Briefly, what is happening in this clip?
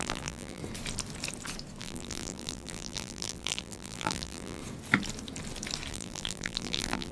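Chopsticks stirring and tossing a large heap of noodles in thick black bean sauce, with a wet, sticky crackle and sharp clicks scattered throughout.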